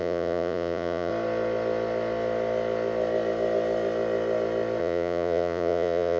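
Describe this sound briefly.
Dremel Moto-Shop scroll saw switching on and running steadily with an even motor hum, its blade cutting thin 5 mm plywood.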